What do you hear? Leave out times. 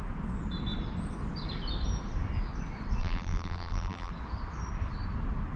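Small songbirds chirping in short, high, repeated notes over a steady low rumble.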